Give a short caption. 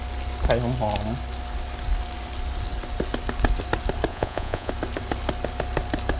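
Spaghetti with seafood and sauce sizzling as it stir-fries in a large pan, with sauce poured in from a bottle.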